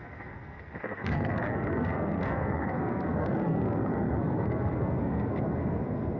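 Thunder from a nearby lightning strike: a sudden crack about half a second in, then a loud, steady rumble for about five seconds, heard through a fixed outdoor camera's microphone.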